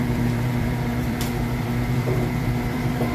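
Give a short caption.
Steady low mechanical hum of a small electric motor, with a few faint light ticks over it.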